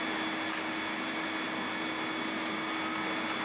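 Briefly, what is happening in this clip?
Caterpillar 330C L excavator's diesel engine and hydraulics running steadily with a constant whine while its grapple works on a concrete bridge, with a few faint knocks from the concrete.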